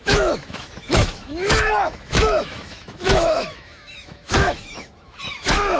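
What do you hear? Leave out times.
A seagull's body smashed again and again against a stone cistern rim.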